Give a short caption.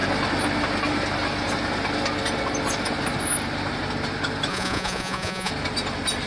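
Diesel engine of heavy construction machinery running steadily.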